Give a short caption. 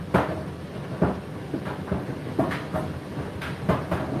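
Laundry tumbling in a machine drum.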